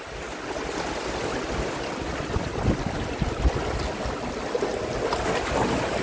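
Small sea waves washing and splashing over shoreline rocks, a steady rush of water, with a few short low thumps of wind on the microphone.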